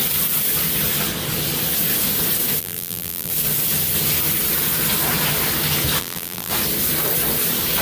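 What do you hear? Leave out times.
Handheld shower sprayer running, a steady hiss of water spraying onto a wet dog's coat and into a bathtub.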